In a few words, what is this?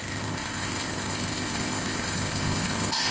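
power tool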